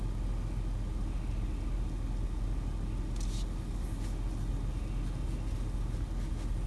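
Manual car's engine idling, heard from inside the cabin as a steady low rumble while the car is held on clutch and brake in first gear.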